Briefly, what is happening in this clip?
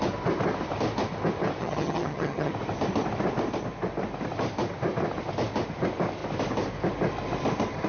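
An SNCF AGC regional railcar running on diesel power passes close by, its engines running under the clicking of wheels over rail joints.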